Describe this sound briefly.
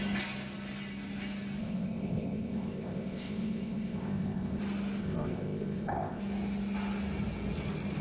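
Steady hum of the plate rolling machine's hydraulic pump unit running, its pump switched on, over workshop noise with a few scattered knocks.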